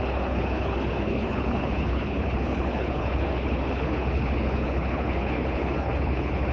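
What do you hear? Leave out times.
Steady background noise of a large exhibition hall: a constant low hum under an even hiss, with no distinct voices or machine strokes.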